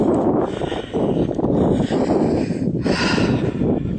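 Wind buffeting the camera microphone in uneven gusts, a loud rumbling rush with no voice over it.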